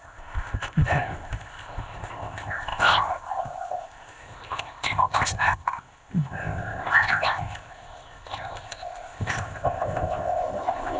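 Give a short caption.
Sea water sloshing and gurgling around an action camera at the waterline and just under the surface, with irregular splashes and bubbling.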